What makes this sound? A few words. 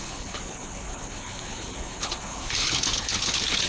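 aluminium foil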